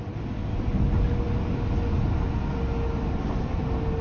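Steady rush of road and engine noise inside a moving vehicle driving through a tunnel, with a faint steady whine in the second half.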